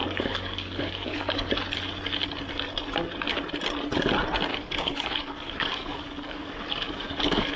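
Mountain bike rolling over a rocky gravel trail: tyres crunching on loose stones, with frequent sharp clicks and rattles from the bike.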